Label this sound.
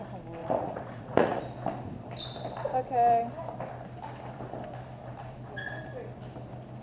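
table tennis ball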